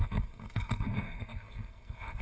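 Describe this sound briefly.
Wind buffeting the action camera's microphone: an uneven low rumble in gusts, with knocks and rustles from the camera moving about on its wearer.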